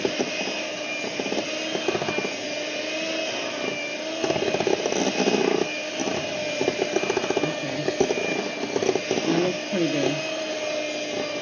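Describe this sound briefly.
Proctor Silex electric hand mixer running steadily with a constant motor whine, its beaters churning cake batter in a glass mixing bowl.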